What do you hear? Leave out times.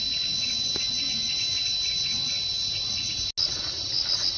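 Crickets and other insects chirping in a steady high chorus.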